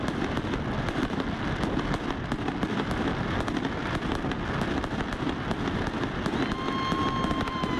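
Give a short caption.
Fireworks display: a continuous, dense barrage of aerial shells bursting and crackling.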